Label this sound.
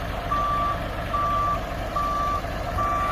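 backup alarm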